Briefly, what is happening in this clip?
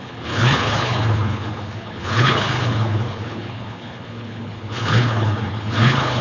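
1968 Chevrolet Camaro's 327 cubic-inch V8 running and being revved again and again: about six or seven sharp throttle blips, each rising and falling back to a steady idle between them.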